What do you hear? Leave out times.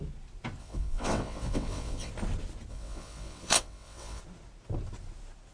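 Knocks and clatter inside a truck cab.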